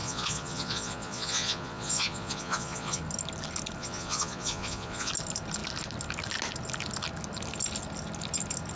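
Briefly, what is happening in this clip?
Greyhound chewing and gnawing a raw turkey leg, with irregular sharp cracks and crunches of bone and clinking of the metal tags on his collar.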